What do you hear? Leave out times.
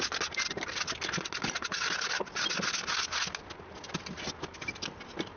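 Brake shoe lining on an old motorcycle drum brake plate being filed by hand.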